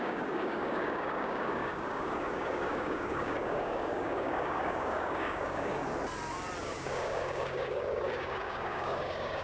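Jet noise from Blue Angels F/A-18 Hornets flying over, a continuous loud rushing sound that shifts in tone about six seconds in.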